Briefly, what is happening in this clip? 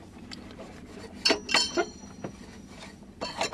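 Handling noises on a wooden OSB tabletop: irregular rubbing and scraping with scattered clicks and light knocks, a few sharper ones standing out.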